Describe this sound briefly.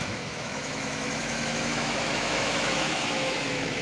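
Mitsubishi Fuso Colt Diesel dump truck's diesel engine running under load as the truck drives up and passes close by, growing louder as it nears.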